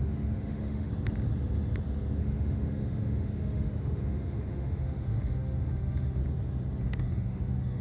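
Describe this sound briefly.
Cabin noise of a 2003 BMW 318i (E46) on the move: a steady low road and tyre rumble with its four-cylinder engine underneath, dotted with small clicks and rattles.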